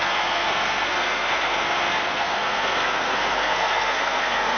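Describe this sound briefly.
Detroit Diesel Series 60 12.7-litre turbocharged diesel engine of an MCI 102-DL3 coach idling steadily, heard close up at the rear engine compartment.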